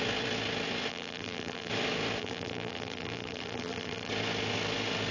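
Pneumatic rock drill running steadily in a gold mine, a loud continuous hammering with a steady hum, cutting in abruptly just after the start.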